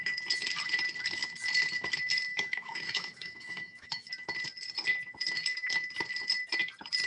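Ice rattling inside a metal cocktail shaker shaken vigorously by hand: a rapid, uneven run of sharp clinks throughout.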